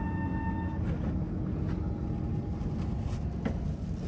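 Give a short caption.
Kawasaki C151 metro train braking into a station.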